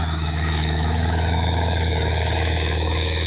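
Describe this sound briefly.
Belarus tractor's diesel engine running hard and steady under heavy load as it pulls a sugarcane-laden trolley, its exhaust belching black smoke.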